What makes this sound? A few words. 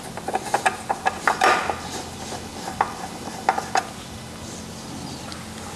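screwdriver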